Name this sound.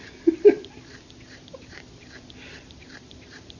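breathing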